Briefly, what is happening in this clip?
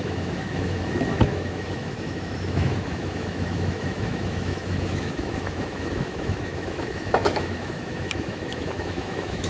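Steady workshop hum with a thin high tone, broken by a few sharp knocks and clicks as the chipboard panels and tools are handled.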